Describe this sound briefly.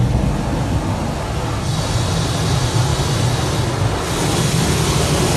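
Automatic car wash water spray hitting the car, heard from inside the cabin, rinsing the foam off the windshield. A low hum first.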